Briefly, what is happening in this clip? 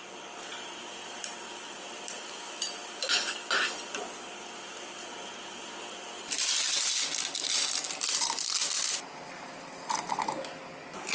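Instant ramen being cooked in a pot on a gas stove.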